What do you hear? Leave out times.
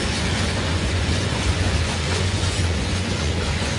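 Freight train of tank wagons rolling past close by.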